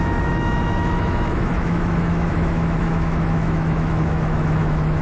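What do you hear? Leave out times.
Car engine running at steady revs over a haze of road and wind noise.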